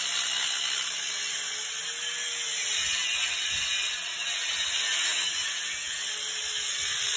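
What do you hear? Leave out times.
Corded angle grinder running under load, its wheel cutting into steel.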